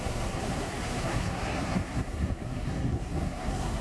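A line of Club Car golf carts driving past one after another on a paved cart path, a steady low rumble of motors and tyres.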